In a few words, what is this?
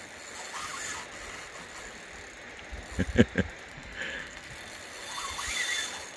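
fishing reel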